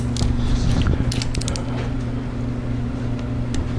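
Wrench working the rocker box bolts on a Harley-Davidson Sportster engine: scattered sharp metallic clicks, with a quick run of several about a second in and a couple more near the end, over a steady low hum.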